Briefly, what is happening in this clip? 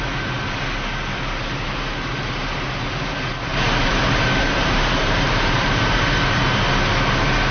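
Marine diesel generator engine running steadily in a ship's engine room: a loud, even mechanical drone with a constant low hum underneath and a faint steady high whine.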